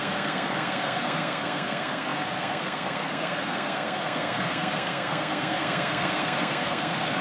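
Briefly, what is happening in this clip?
Heavy rain in strong wind.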